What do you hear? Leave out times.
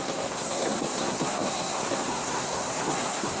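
Coal-fired gauge 1 live-steam model locomotive running.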